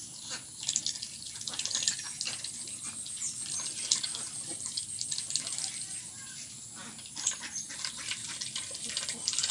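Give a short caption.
A duck dabbling its bill in a basin of water and feed: quick wet splashing, slurping and clicking.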